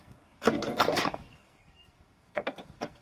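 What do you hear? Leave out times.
Empty plastic water bottles being set one after another into a plastic planter container, bumping and clattering against each other and the container in several short bursts.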